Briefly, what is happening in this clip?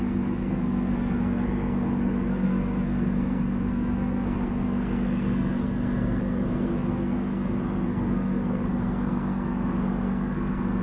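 A steady low mechanical hum with a few steady low tones in it, unchanging throughout.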